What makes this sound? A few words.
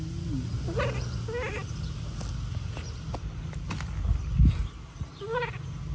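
monkey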